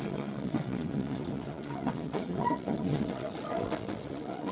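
Kutojaya Selatan passenger train running, a steady rumble with a string of irregular knocks as the wheels clatter along the track.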